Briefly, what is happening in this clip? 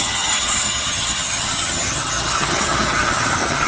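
Märklin Z-scale ES64 model electric locomotive running on its track: a steady whir of the tiny motor and wheels that swells and dips in level.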